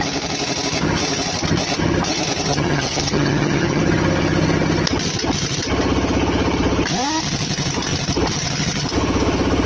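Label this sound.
impact wrench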